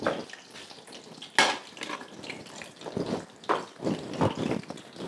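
Brick pastry frying in hot oil in a pan, a light sizzle, with a few knocks and rustles of handling around it, the sharpest about one and a half seconds in.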